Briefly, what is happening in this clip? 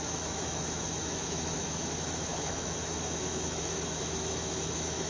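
Steady outdoor ambience.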